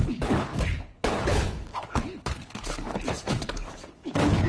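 A scuffle: a quick jumble of thumps, knocks and scuffling from bodies hitting each other and the furniture, mixed with short voice sounds.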